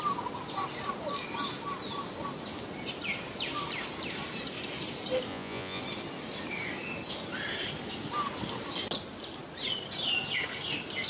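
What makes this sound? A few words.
birds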